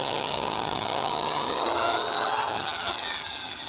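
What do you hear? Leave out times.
A small 25cc brushcutter engine driving a homemade RC buggy, revving up and down over and over so its pitch keeps sweeping high and dropping back. It grows louder and quieter as the car moves about.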